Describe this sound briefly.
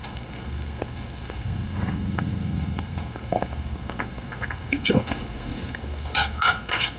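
Metal spoon clinking and scraping as wet cat food is scooped.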